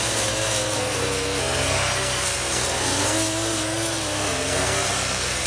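Petrol brush cutter running at working speed, its engine note slowly rising and falling as it cuts through grass.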